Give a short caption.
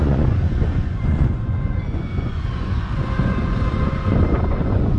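Motorcycle engine running on the move, with wind buffeting the microphone and a faint high whine drifting in and out.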